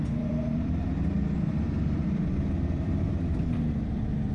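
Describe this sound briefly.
Optare Tempo single-deck bus heard from inside the passenger saloon.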